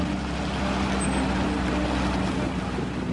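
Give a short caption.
A supercar's engine running at low revs as the car crawls along: a steady low drone.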